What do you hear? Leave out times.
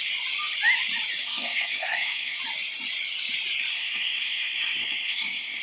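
Waterfall water pouring and splashing onto rocks and bathers in a steady rush.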